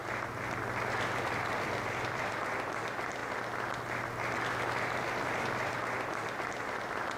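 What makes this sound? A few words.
applause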